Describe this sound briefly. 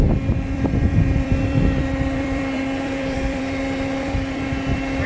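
A ship's deck machinery runs with a steady two-tone hum, its lower tone shifting slightly now and then, over gusty wind rumbling on the microphone.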